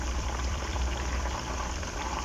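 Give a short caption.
Salmon pieces frying slowly in oil over a medium-low flame: a steady soft sizzle with faint crackles, over a low hum.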